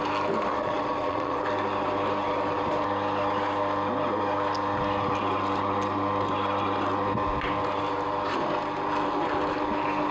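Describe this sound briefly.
Omega Juice Cube 300S horizontal slow juicer running at maximum pressure, its motor and gear drive humming steadily as the auger crushes iceberg lettuce and celery. A few sharp clicks stand out over the hum.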